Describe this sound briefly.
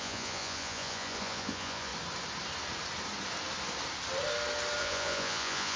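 O scale model trains rolling on three-rail track, a steady rumble and hiss of wheels and motors.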